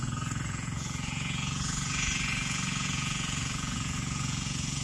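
A steady low hum of a motor running, with a faint hiss that swells about two seconds in.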